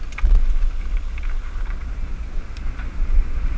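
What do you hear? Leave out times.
Mountain bike running fast down a gravel forest trail, heard from a camera riding along: a steady low rumble of tyres and wind on the microphone with scattered rattles and clicks.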